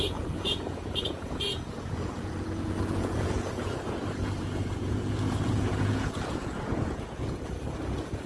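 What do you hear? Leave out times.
Motorcycle engine running at a steady pitch while riding a dirt track.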